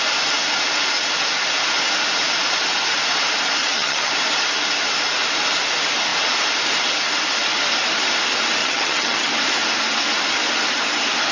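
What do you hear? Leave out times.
Three-piece food can body making line running: a steady, loud, even machinery noise from the conveyors and can-forming machines, with a few faint steady whines over it.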